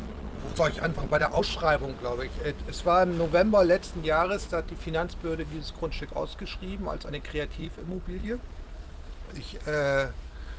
Das Grundstück in der Eifflerstraße ist von der Finanzbehörde Hamburg als Kreativimmobilie ausgeschrieben worden. Kurt Reinke (STEG) erläutert dem Gartenkunstnetz das Kaufangebot und den Bebauungsplan der STEG.
Schanzenviertel